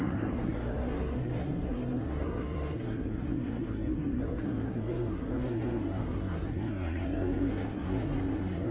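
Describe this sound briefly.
Husqvarna FC350 four-stroke single-cylinder motocross engine running hard under race load, its pitch rising and falling continuously as it revs up and shifts.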